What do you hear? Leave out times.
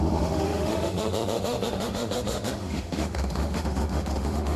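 Thai longtail racing boat's engine running flat out at high revs as the boat speeds past and draws away across the water.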